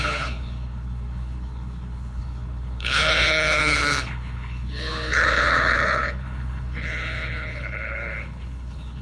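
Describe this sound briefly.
Zwartbles ewes and lambs bleating, about a dozen wavering calls one after another, some lower and some higher-pitched.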